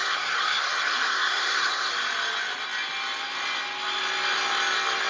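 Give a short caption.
Skilsaw circular saw on a Perfect Trac joint-cleaning cart running steadily while its blade cuts about a quarter inch into a concrete control joint, cleaning it out. The motor's pitch wanders slightly up and down as the blade meets the concrete.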